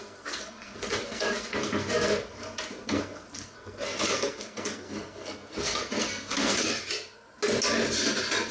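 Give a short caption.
Metal bowls and dishes clattering and clinking as they are handled in a kitchen sink.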